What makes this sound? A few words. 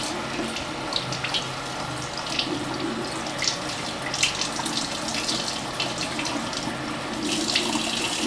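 faucet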